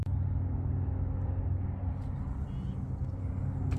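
Steady low engine hum of a running motor, with a sharp click near the end and a faint bird chirp.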